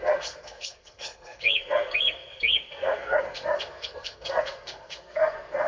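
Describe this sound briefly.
Nightingale singing: fast runs of sharp clicking and rattling notes, a raspy phrase, and now and then a string of short high whistles, with brief pauses between songs.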